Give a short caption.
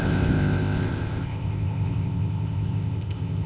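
A vehicle engine running steadily.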